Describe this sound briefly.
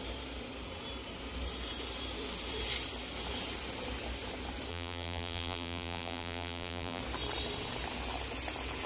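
Flour-coated chicken pieces deep-frying in hot oil in a kadai.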